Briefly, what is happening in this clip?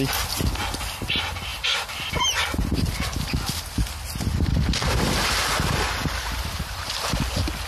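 A springer spaniel splashing into a stream and swimming after a thrown ball.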